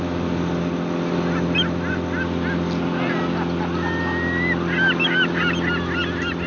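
A boat's engine running with a steady drone, fading in at the start, with bursts of short bird calls over it about a second in and again near the end.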